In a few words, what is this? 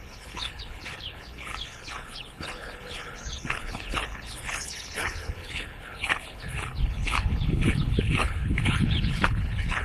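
footsteps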